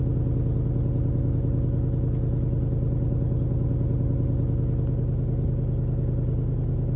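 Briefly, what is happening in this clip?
Chrysler 300's 3.5-litre V6 idling steadily with a fine, even pulse. The engine has a multiple-cylinder misfire (code P0300), with cylinder 3's coil reading abnormally, caused by badly worn spark plugs.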